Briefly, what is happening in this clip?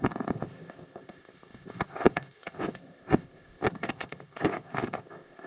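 Underwater sound from a diver's handheld camera.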